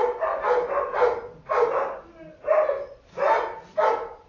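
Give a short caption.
A dog barking over and over, many short barks in quick succession.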